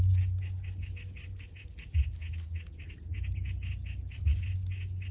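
A fast, steady series of short high chirps, about six a second, over a low rumble with a few dull bumps.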